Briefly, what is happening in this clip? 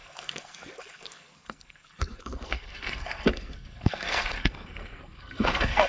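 A hooked catfish splashing and thrashing in shallow water at the river's edge as it is landed, with knocks and rustling of the camera being handled.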